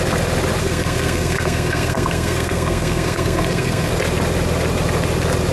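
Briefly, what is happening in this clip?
Honda Gold Wing motorcycle running low and steady as its tyres crunch over loose gravel.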